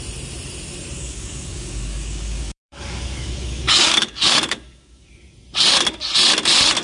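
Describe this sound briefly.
Impact wrench hammering on the upper mounting nut of a truck's shock absorber, in short bursts, loosening it to remove the old leaking shock.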